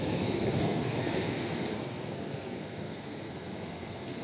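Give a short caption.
Surf on a sandy beach.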